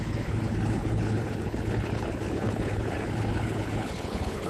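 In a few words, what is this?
tractor engine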